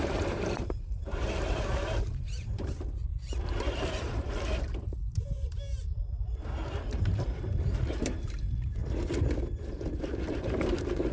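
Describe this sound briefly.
Creek water trickling over rocks, with small clicks and knocks of hard tyres on stone.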